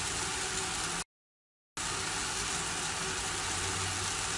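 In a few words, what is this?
hiss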